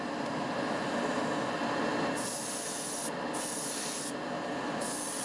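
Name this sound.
spray paint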